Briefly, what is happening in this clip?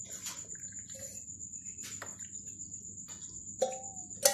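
Milky tea poured from a steel pan through a metal tea strainer into glass cups.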